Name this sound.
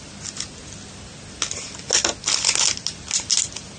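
snack wrapper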